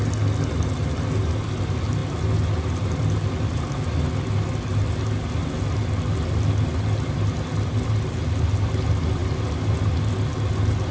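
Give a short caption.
A steady low mechanical hum and whir that keeps on evenly without change.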